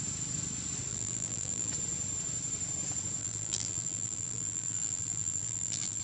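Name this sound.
rumble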